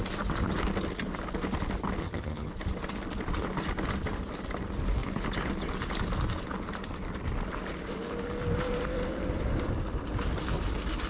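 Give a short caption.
Mountain bike riding down a rocky trail section: tyres running over stones and the bike rattling continuously, with a constant low rumble.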